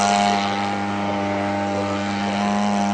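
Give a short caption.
The XYZ 50cc two-stroke engine of a large-scale CAP 232 model aerobatic plane, turning a 20x8 propeller in flight.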